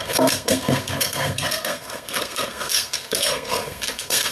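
A paint-loaded hand brayer rolled along the edges of a canvas, with a string of irregular clicks and rubbing scrapes as the roller and canvas are handled.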